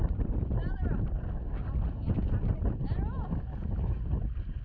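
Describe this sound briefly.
Steady wind noise on the microphone, with indistinct voices calling out now and then.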